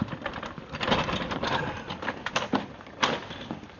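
Metal wheeled stretcher trolley rattling and clattering as it is pushed over paving, a run of irregular clicks and knocks with a sharp knock a little after three seconds in.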